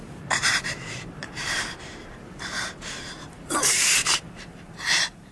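A person panting hard: a series of ragged gasping breaths, roughly one a second, out of breath.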